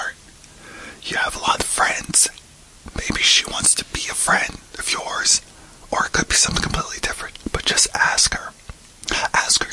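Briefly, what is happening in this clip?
A man whispering phrase after phrase, with short pauses between.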